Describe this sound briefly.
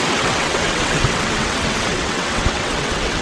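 Steady rush of running water, a stream or waterfall, slowly growing a little quieter.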